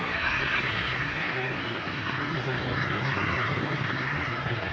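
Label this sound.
road traffic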